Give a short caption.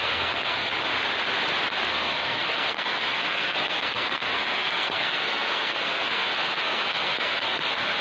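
Heavy rain falling steadily on forest foliage and a concrete road, with scattered sharp taps of drops.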